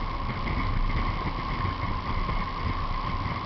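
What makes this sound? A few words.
drift trike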